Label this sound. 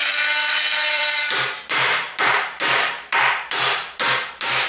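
rotary tool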